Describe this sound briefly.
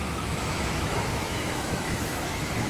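Roller coaster train rolling slowly through its station, a steady low rumble of wheels on steel track. Two short bursts of hiss come late on.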